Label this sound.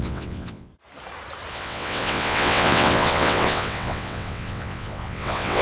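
waves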